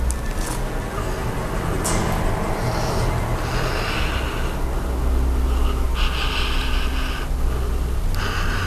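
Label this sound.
breathing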